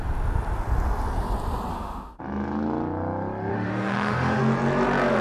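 A car drives past with a steady rumble of engine and tyre noise. It cuts off abruptly about two seconds in, and a motorcycle engine takes over, running with its pitch climbing and then falling near the end.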